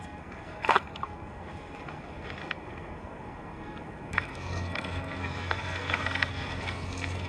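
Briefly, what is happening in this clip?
Water lapping and rippling under a steady low hum.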